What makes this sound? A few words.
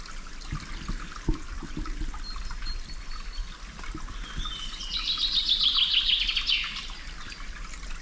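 bird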